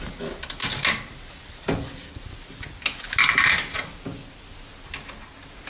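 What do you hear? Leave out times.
Irregular clicks, clinks and rattles as a toddler handles an open dishwasher.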